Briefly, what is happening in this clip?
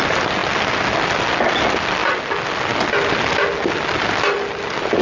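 A steady hiss like rain.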